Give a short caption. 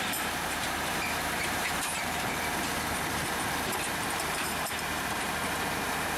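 Komatsu 931.1 wheeled forest harvester's diesel engine running steadily under load as the machine crawls up onto a low-loader trailer, with a steady whine over the engine and a few light clanks.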